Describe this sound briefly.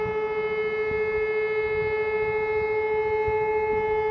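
E57 electromechanical civil-defence siren sounding one steady, unbroken tone at a constant pitch. This is the continuous-tone all-clear (Entwarnung) signal of a siren test.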